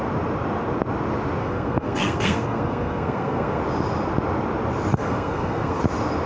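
Cabin noise of an MTR M-Train running between stations: a steady rumble of wheels on rail with a few sharp clicks, and two short high hissing sounds about two seconds in.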